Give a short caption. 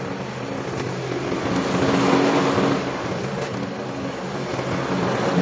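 Rotary lawnmower running steadily as it is pushed over grass.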